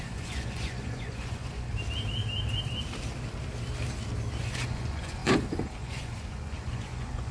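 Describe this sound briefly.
Hands digging and rummaging through soil and sweet potato vines over a low steady rumble.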